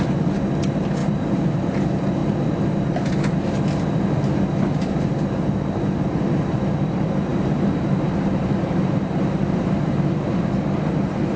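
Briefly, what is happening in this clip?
Airbus A319 jet engines at taxi power, heard inside the cabin: a steady low rumble with a thin, faint high whine above it and a few light clicks.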